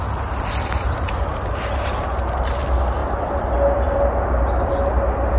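Footsteps through grass and dry leaves, under a steady low rumble on the microphone.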